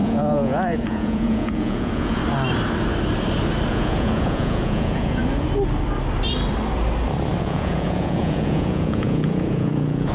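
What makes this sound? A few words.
wind noise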